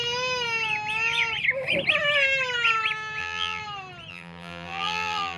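Goslings peeping: long, wavering high calls that overlap one another, with a flurry of quick short chirps between a half and two and a half seconds in.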